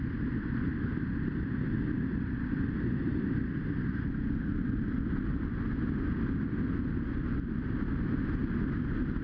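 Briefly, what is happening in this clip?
Dirt bike engine running steadily at riding speed, heard through a helmet-mounted camera with wind rush on the microphone.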